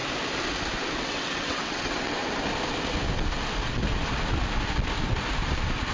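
Freight train of container wagons rolling past on the rails and away, a steady loud rushing noise with a few faint knocks, and wind buffeting the microphone.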